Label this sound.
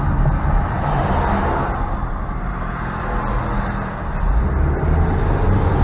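car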